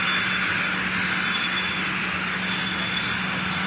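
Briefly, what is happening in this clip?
Spiral boiling trough (screw-type precooker) running: a perforated screw turns meatballs through hot water. It makes a steady, continuous machine noise, an even hiss over a constant low hum.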